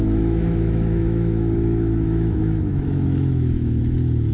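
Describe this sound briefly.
ATV engine running hard over a rough dirt trail, its pitch rising and falling again and again as the throttle opens and closes.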